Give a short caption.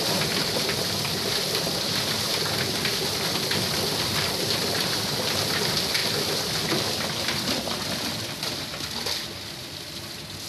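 Poultry plucker running: chickens tumbling and slapping against the rubber fingers of the spinning stainless-steel drum while a hose sprays water in, a dense steady patter of slaps and splashing.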